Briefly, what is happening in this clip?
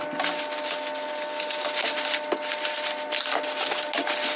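Thin plastic grocery bags rustling and crinkling as items are pulled out and set down, a string of irregular crackles and clicks over a faint steady hum.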